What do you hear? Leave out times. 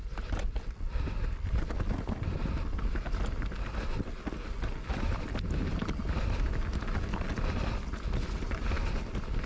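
Mountain bike riding fast down a dirt trail: wind buffeting the action-camera microphone, with a continuous rush of tyres on dirt and many small clicks and rattles from the bike over bumps.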